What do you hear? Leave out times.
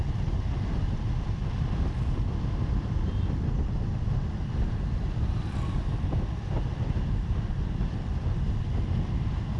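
Steady wind rumble on the microphone of a camera moving along a road, with vehicle and traffic noise beneath it.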